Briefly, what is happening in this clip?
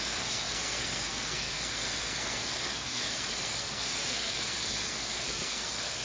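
Heavy typhoon rain driven by strong wind: a steady rush of rain noise with a low rumble of wind.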